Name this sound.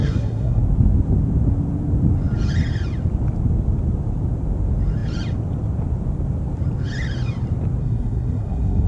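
fishing reel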